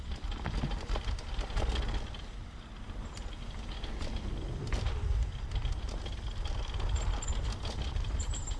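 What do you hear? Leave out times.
Mountain bike descending a dirt trail, heard from a camera mounted on the rider or bike: wind buffeting the microphone as a heavy low rumble, tyres running over packed dirt, and the bike rattling with frequent sharp knocks over bumps.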